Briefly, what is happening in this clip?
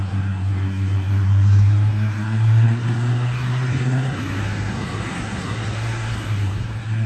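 Supercharged LS V8 in a Chevelle running on a chassis dyno, its note swelling and easing several times.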